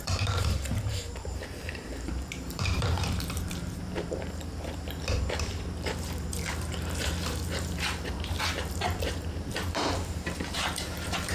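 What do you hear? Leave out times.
Close-miked eating: plastic spoons and forks clicking and scraping on a metal tray and a small glass bowl, with wet mouth sounds of chewing fried flat rice noodles. The clicks come irregularly, a few of them sharper and louder.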